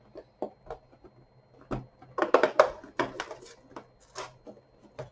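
Cardboard advent calendar door and the packaging inside being opened by hand: scattered clicks and rustles, busiest around the middle.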